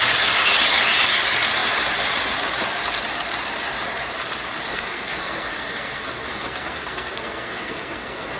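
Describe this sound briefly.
HO scale model train rolling past.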